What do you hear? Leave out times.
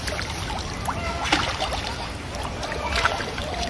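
Pond water splashing and dripping as a round hand net on a pole is dipped in and lifted out, with a few short sharp splashes over a steady background hiss.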